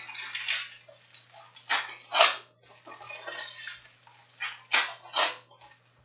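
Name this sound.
foil wrapper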